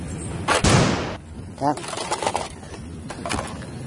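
Toy soft-bullet blaster fired once, about a second in: a single sharp shot with a short fading tail.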